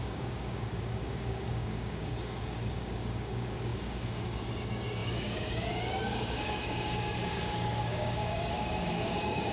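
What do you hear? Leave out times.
SEPTA Market–Frankford Line M4 rapid-transit train running along the elevated platform: steady rumble of steel wheels on rails.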